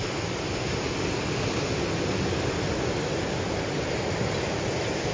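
Steady rush of ocean surf breaking on a sandy beach, with wind buffeting the microphone.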